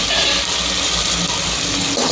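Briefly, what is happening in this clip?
Water being poured into hot oil and fried spices in an aluminium pressure cooker, sizzling and bubbling as it settles down.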